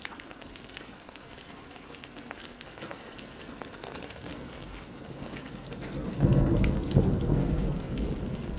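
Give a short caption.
Steady rain with scattered drop taps.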